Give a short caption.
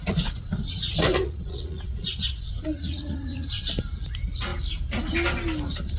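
Chickens clucking on and off.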